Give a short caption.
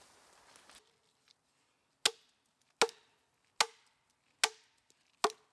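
Axe chopping into a log.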